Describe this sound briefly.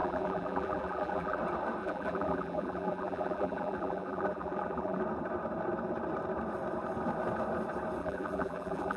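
Running noise of a 7¼ inch gauge live steam model of a German Class 23 locomotive, heard close up at its frame: wheels and running gear clattering steadily along the track.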